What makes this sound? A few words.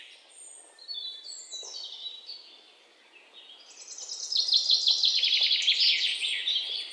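bird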